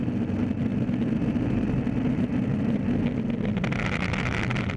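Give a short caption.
Skateboard wheels rolling fast on asphalt, a steady loud rumble heard right at the board.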